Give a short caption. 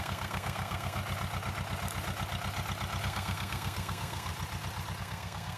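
Tractor engine running with an even, low chugging beat as the tractor drives up.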